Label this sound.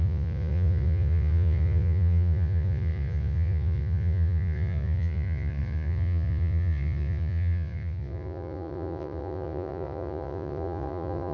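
train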